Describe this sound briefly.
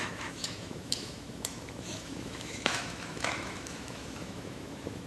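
A small child crunching and chewing small snack pieces, with scattered sharp clicks and rustles as fingers pick pieces out of a shallow bowl.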